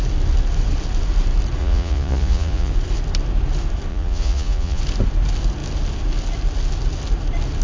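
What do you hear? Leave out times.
Car driving on a wet road in the rain: a steady low rumble of road and engine noise under the hiss of tyres on wet tarmac and rain on the car.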